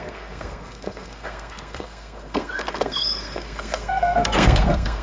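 A wooden office door shutting with a single heavy thunk about four and a half seconds in, after a few soft knocks. Short beeping tones come just before it, and a steady tone near the end.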